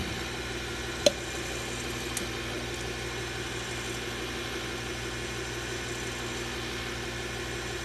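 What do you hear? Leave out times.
Steady mechanical hum of running machinery, with a few sharp metallic clicks and clinks from handling aluminium cans and canning equipment.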